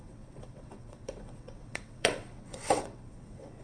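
Screwdriver turning a small screw out of the front of a 1920s Monroe mechanical calculator's case, with faint clicks. About two seconds in come two sharp knocks, each with a brief scrape, as the screwdriver is put down on the wooden table.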